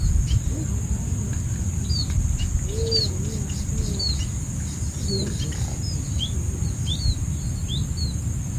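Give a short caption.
Small birds chirping with many short, quick high calls, over a steady low rumble and a constant high hum.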